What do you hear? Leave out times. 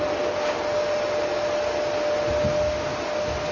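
Canister vacuum cleaner running steadily with a constant motor whine while vacuuming an upholstered sofa.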